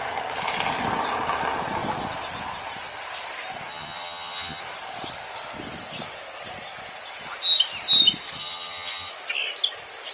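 Birds calling from a cherry tree: two high, fast buzzy trills of about two seconds each, then a burst of sharp chirps about seven and a half seconds in, the birds upset at someone among the cherries.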